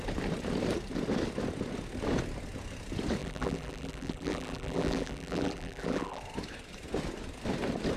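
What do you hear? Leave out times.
Loaded bikepacking mountain bike rattling and clattering over rocks and roots on a rough downhill trail, with a continuous jumble of knocks and wind rush on the handlebar-mounted camera.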